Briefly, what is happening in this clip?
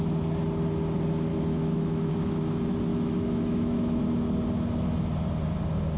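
Light aircraft's piston engine and propeller droning loudly inside the cabin during aerobatic manoeuvres.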